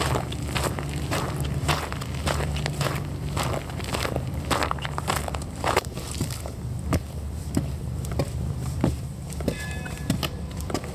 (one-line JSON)
{"title": "Södra Latin, Footsteps", "date": "2011-07-17 14:26:00", "description": "Footsteps in park, for World Listening Day 2011.", "latitude": "59.32", "longitude": "18.07", "timezone": "Europe/Stockholm"}